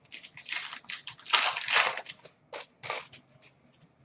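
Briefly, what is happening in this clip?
Hockey card packs being torn open and handled.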